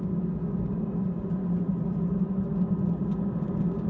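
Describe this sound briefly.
Airbus A320 jet engines heard from inside the cabin.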